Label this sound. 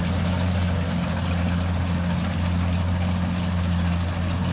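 combine harvester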